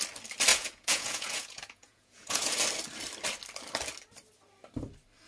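Small plastic LEGO pieces rattling and clattering in their bags as they are handled, in two bursts with a short pause between, then a soft thump near the end.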